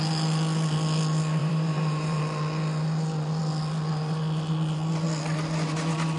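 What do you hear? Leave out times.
Two-stroke CMB 26cc petrol engine of an RC racing boat running flat out with its CMB header and exhaust, its pitch holding steady.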